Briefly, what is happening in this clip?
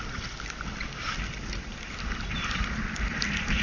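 Kayak paddling: paddle blades dipping and splashing, with water dripping and trickling in many small ticks. A low wind rumble sits on the microphone underneath.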